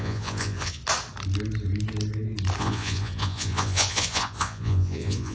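Small clear plastic cups clicking and crinkling as they are handled and set against a plastic tray, in a string of short light knocks with a sharper one about half a second in. A faint low hum runs underneath.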